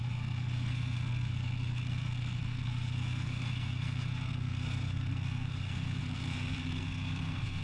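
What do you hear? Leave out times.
Kawasaki ER-6n's parallel-twin engine running at a steady cruise under way, over wind noise.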